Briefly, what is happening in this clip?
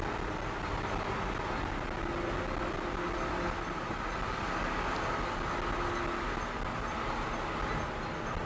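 Car engine and road noise heard from inside the cabin at highway speed.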